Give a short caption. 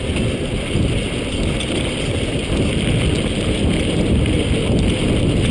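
A mountain bike rolling fast down a dirt trail: tyre rumble and small rattles of the bike, under a steady low wind buffeting on the camera's microphone.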